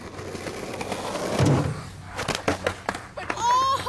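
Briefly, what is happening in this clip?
Skateboard wheels rolling on asphalt, growing louder as the rider approaches.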